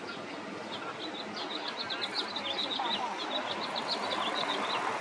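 A small bird chirping in a quick run of short, high notes lasting about four seconds, over a steady murmur of crowd chatter.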